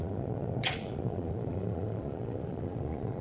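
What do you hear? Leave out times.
Steady low hum of running shop equipment.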